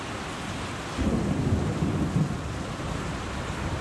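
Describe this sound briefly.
Heavy rain pouring steadily and running off a roof edge.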